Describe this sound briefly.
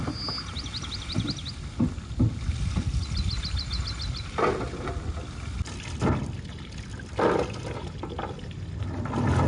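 Water poured from a plastic pot onto a pile of drumstick (moringa) pods on a metal plate, splashing in uneven gushes as hands rub and turn the pods to wash them.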